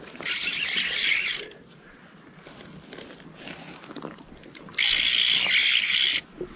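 Fly line being stripped in by hand while fishing from a float tube: two long hissing pulls of line, about half a second in and again about five seconds in.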